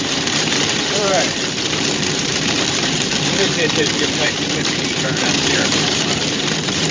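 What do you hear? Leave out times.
Heavy rain beating on a moving vehicle and tyres hissing on a wet road, heard from inside the cab over the steady hum of the engine.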